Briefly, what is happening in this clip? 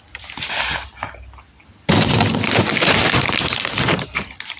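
Plastic snack wrapper crinkling as it is handled and pulled open.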